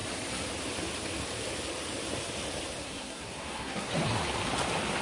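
Steady rushing of flowing forest stream water, dipping a little about three seconds in and picking up again.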